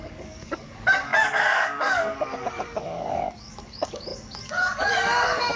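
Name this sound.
rooster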